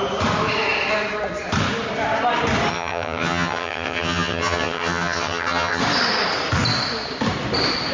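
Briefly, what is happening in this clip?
Basketball game sounds in a gym with a hard echo: a basketball bouncing on the hardwood floor, many short thuds through the whole stretch, with short high sneaker squeaks and players, coaches and spectators calling out.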